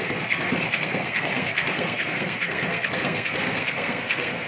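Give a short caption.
11B6S nut former making bicycle spoke nipples, running at speed: a steady, rapid mechanical clatter of its forming strokes, gears and transfer mechanism.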